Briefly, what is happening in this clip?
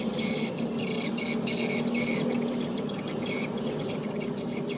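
Insects in the riverside vegetation chirping in a dense, rapidly pulsing high-pitched chorus, with a faint low steady hum underneath.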